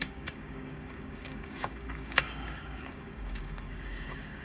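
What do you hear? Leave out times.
Oracle cards being handled and laid down on a cloth-covered table: a few short, sharp clicks and light rustles of card stock.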